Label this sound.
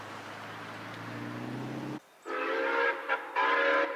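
train whistle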